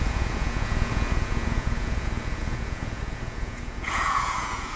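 Wind buffeting the microphone, a low fluttering rumble that slowly eases off. About four seconds in comes a short rustle, like plastic or material being handled.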